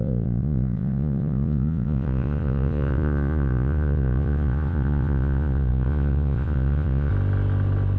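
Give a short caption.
Engine of a 2007 Kymco 250cc single-cylinder four-stroke scooter running under way.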